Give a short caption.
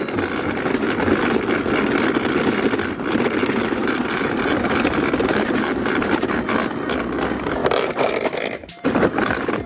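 Large plastic toy dump truck pulled by hand over grass: a steady rumbling and rattling from its plastic wheels and body, with the die-cast toy cars loose in its bed.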